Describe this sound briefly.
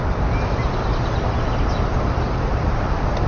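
Open-air river ambience: a steady low background noise with scattered short bird chirps, and a few faint clicks.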